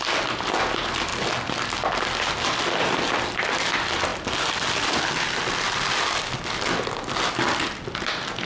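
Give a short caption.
Plastic snack packet crinkling and crackling as it is torn open by hand and its small inner plastic bags of roasted groundnuts and sugar are pulled out, with many sharp crackles.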